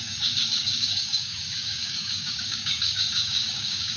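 Night insects, crickets among them, chirring in a steady high-pitched chorus with a faint pulsing shimmer.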